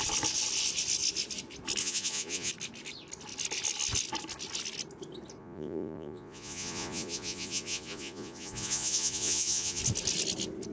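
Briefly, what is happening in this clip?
European goldfinches feeding at a seed feeder close to the microphone.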